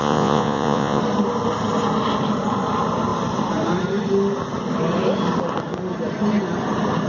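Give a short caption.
Military helicopter flying overhead, its rotor and engine heard as a steady drone under the chatter of a crowd's voices.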